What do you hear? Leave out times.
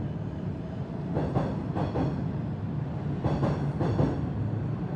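Bombardier Toronto Rocket subway train running past the platform.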